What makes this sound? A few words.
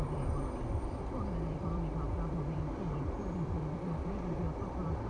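car interior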